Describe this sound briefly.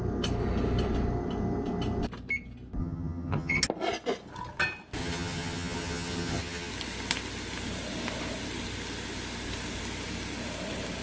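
Diced onion and vegetables sizzling steadily in hot olive oil in a nonstick frying pan, with scattered knocks and scrapes of a wooden spoon stirring them.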